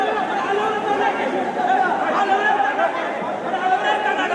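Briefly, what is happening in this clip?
Crowd of men talking over one another, many voices overlapping at once with no single speaker standing out.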